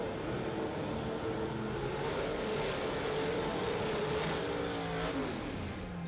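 Drag racing cars running at high revs. The engine note holds at a steady high pitch for about five seconds, then falls away near the end.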